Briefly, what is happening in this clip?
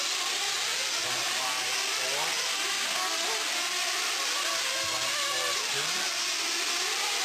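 Several 1/8-scale nitro RC truggies racing together. Their small two-stroke glow-fuel engines rev up and down in overlapping whines that rise and fall without a break.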